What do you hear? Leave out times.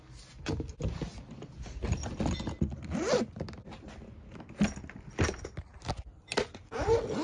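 Suitcase zippers being pulled open in several long stretches, with a few sharp knocks in between as the hard shell and its lining are handled.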